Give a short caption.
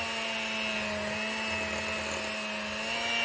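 Electric hand mixer running steadily, its beaters churning flour into Nutella batter in a glass bowl.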